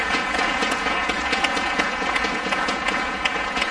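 Badminton rally: sharp racket strikes on a shuttlecock at irregular intervals over a steady hiss of arena noise.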